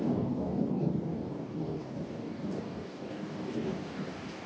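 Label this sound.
thunderstorm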